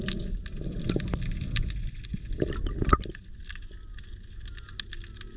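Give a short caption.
Underwater sound picked up through a camera housing in a shallow estuary: a steady crackle of sharp clicks typical of snapping shrimp.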